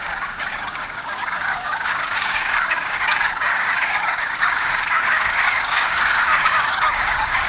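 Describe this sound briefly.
A flock of wild turkey hens calling constantly, a dense chatter of overlapping calls, as the hens sort out their pecking order.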